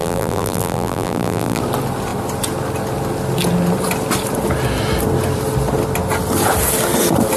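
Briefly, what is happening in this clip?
Bare hands kneading raw minced meat in a bowl for meat patties: quiet, wet squishing and patting, with a few sharper clicks.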